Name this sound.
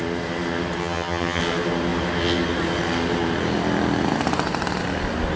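engine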